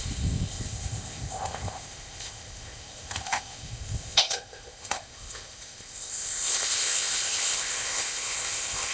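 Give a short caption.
Stir-fried chicken sizzling in a hot wok with the burner off.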